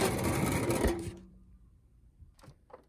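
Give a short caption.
Clicks, taps and knocks of toys being handled in a cardboard box: a metal first-aid-kit tin's latch and hinged lid, and a plastic toy ambulance.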